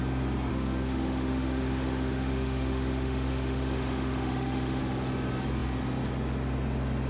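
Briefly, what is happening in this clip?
Kubota LX2610 compact tractor's three-cylinder diesel engine running steadily at a constant speed.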